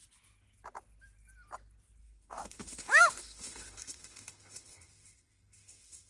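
An animal's call: one loud, pitched cry about three seconds in, after a few short, softer sounds.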